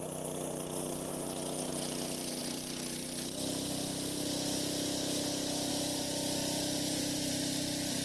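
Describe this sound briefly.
Small gasoline garden tiller engine running steadily while working the soil. It drops somewhat quieter for a stretch.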